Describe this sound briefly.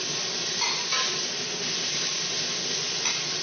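Garlic, onion and ginger sautéing in oil in a pan: a steady sizzle, with a utensil clinking and scraping against the pan a few times as it is stirred.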